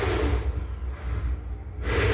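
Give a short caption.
Water splashing steadily into a koi tank, with a humming tone whose pitch wavers.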